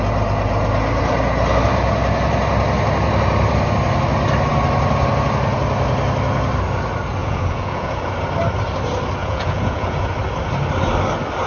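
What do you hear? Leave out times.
Caterpillar C15 Acert inline-six diesel of a 2007 Kenworth W900 log truck running as the truck is driven slowly.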